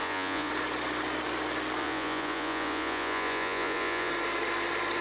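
Electric blender with a spice-grinder jar running steadily, grinding whole cloves, cumin seeds, cinnamon sticks, black pepper and cardamom into a powder.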